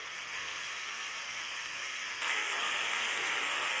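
Steady hiss of a swollen river's flowing water, getting louder a little past halfway.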